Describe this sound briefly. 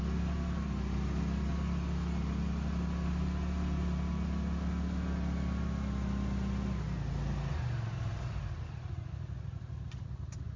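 Pro-Drive 36 hp surface-drive mud motor pushing a flat-bottom boat, running steadily at high throttle.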